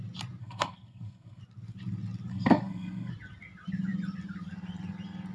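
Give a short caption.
A mains plug clicks into a power strip.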